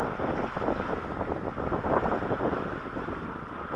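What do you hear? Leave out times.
Water rushing and splashing around a rider sliding down a waterslide, with wind buffeting the microphone and many small knocks and bumps.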